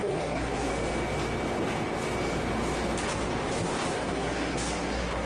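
Steady noise and low hum inside a MARTA rail car stopped at a station, with faint passenger voices and a few short clatters a little past the middle.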